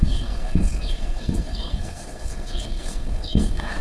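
Marker pen writing on a whiteboard: a run of short squeaks from the tip, about two a second, with a few light knocks as the marker meets the board.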